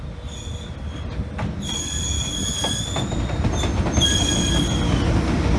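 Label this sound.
freight train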